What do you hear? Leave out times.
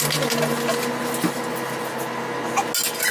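Metal stand parts and hardware of a scroll bandsaw being handled and shifted in their cardboard shipping box.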